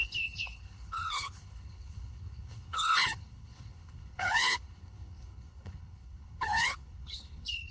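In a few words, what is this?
monkey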